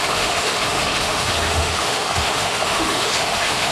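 Green curry paste frying in coconut cream in a nonstick wok, a steady bubbling sizzle with fine crackling throughout.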